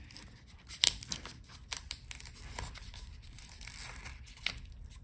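Adhesive tape being peeled off a laptop screen's video cable connector: quiet crackling and tearing with a few small sharp clicks.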